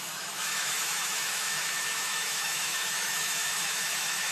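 Kobalt cordless drill running at full speed, its bit cutting into a metal belt pulley. It comes up to full speed less than half a second in, runs steadily with a high whine, and stops abruptly near the end.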